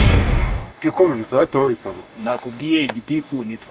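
A sudden loud burst of rushing noise that fades away within about a second, followed by a man speaking.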